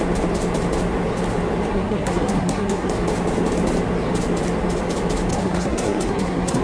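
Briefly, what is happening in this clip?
Foam pouncer dabbing chalk paint onto a stone-covered MDF plaque: rapid, irregular runs of soft taps with brief pauses, over a faint steady hum.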